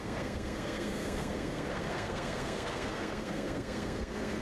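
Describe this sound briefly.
Motorcycle engine running at a steady cruising speed, a constant low engine note under heavy wind rush buffeting the helmet-mounted microphone.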